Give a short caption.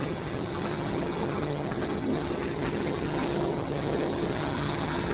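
Wind buffeting the microphone in gusts, a steady rushing noise, with harbour water washing underneath.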